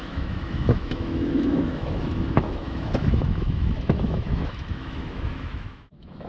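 Wind buffeting the microphone in an open aluminium boat, with occasional sharp knocks and clatter from handling in the boat. The sound drops out briefly about five and a half seconds in, then the wind noise resumes.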